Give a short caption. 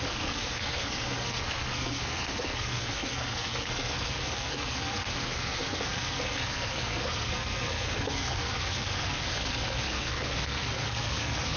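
Steady rain: an even hiss with scattered faint drop ticks, unchanging throughout.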